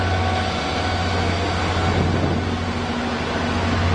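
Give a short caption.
VIA Rail F40PH-2 diesel locomotives and stainless-steel passenger cars rolling slowly past at a station stop, with a steady low engine rumble and wheel noise.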